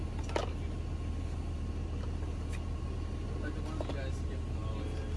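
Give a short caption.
Steady low drone of a running engine heard inside a tool truck, with a few short clicks and knocks scattered through it.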